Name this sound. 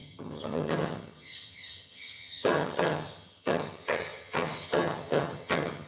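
hammer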